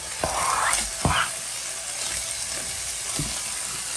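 Browned ground beef sizzling steadily in a hot nonstick skillet. Chopped garlic is scraped off a cutting board into the pan: the sizzle swells about half a second in, with a couple of short knocks against the pan in the first second and a half and another near the end.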